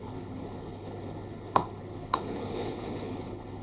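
A small switch clicking once as the breadboard computer's power is turned on, then a fainter second click about half a second later, over quiet room tone.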